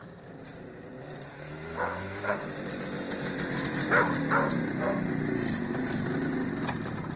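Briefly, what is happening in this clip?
IZh two-stroke motorcycle engine revving up and down as the bike pulls away. It fades as the bike rides off.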